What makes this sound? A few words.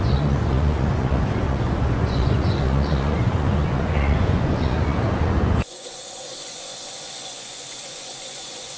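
water tap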